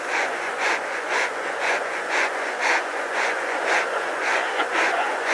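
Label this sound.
lion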